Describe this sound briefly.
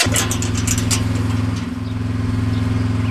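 Tractor diesel engine idling steadily.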